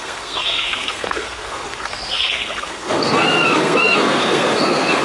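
Flowing river water, soft at first. About two and a half seconds in it becomes the louder rush of white-water rapids, with a bird calling over it in a quick series of short, arching chirps.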